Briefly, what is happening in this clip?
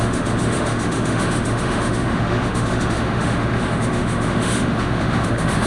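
A colouring tool scratching across paper in stretches of repeated strokes that start and stop, over a steady low hum.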